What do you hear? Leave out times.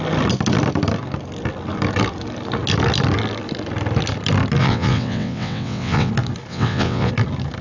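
Two Beyblade spinning tops whirring steadily on a plastic stadium floor, with sharp plastic-and-metal clacks each time they strike.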